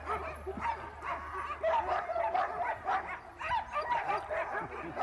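Many sled dogs barking, yipping and whining at once, a dense overlapping chorus of short excited calls from a dog yard, over a steady low rumble.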